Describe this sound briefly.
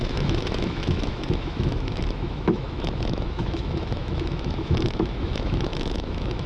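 Four-wheel-drive vehicle driving slowly through deep muddy floodwater, heard from inside the cab: the engine running under a steady wash of water sloshing and splashing against the body and underside, with a few sharp knocks as it goes over the uneven bottom.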